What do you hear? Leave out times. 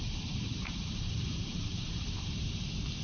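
Outdoor background noise.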